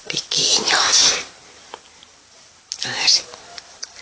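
A person whispering softly: two short whispered phrases, one about half a second in and one about three seconds in, with a few faint clicks.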